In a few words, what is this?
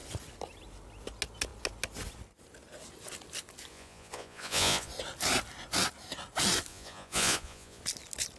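digging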